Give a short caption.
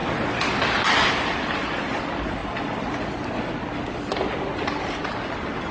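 Ice hockey play in a large, near-empty rink: a steady wash of skating and arena noise.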